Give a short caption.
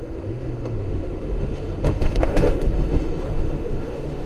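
A moving action camera's own rolling and handling noise.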